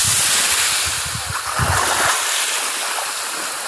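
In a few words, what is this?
ocean waves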